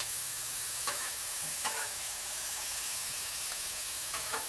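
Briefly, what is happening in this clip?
Diced onions, garlic, Rotel tomatoes and green chilies sizzling on a Blackstone steel flat-top griddle, with a metal spatula scraping and tapping the griddle surface every so often as it stirs them.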